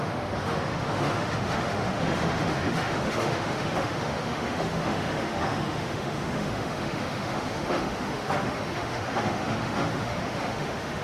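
Kangra Valley Railway narrow-gauge train running, heard from an open coach doorway: a steady rumble and rattle of the coach with irregular sharp clicks and knocks from the wheels on the track.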